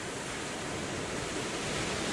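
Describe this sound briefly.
Sea waves breaking and washing up on a beach.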